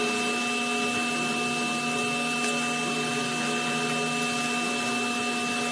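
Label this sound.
electrical hum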